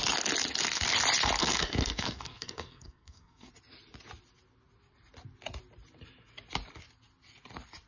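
A Panini Prizm trading-card pack wrapper being torn open and crinkling, loud for about three seconds. After that come quieter scattered rustles and small clicks as the cards are slid out and flipped through.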